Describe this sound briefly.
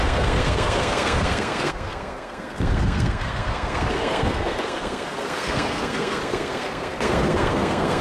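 Sea waves washing against a rocky shore, with wind buffeting the microphone.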